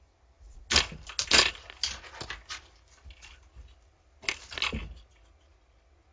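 Close-up scraping, knocking and crackling as kittens brush against and paw at the camera, in two bursts of quick clicks, the second about a second and a half after the first ends.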